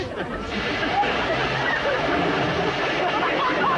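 High-pressure car-wash hose spraying water in a steady rush, with voices over it.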